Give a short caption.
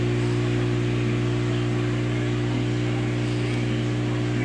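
Steady hum of an aquarium air pump, with a faint even wash of bubbling water from the air stones.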